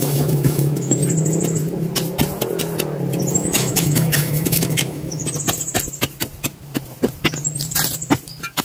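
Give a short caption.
Hand hoe chopping and scraping into burnt, ash-strewn soil.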